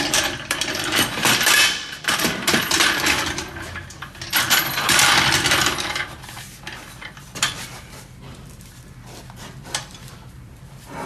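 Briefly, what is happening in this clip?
Heavy steel hydraulic bottle jack being handled and set onto a floor jack.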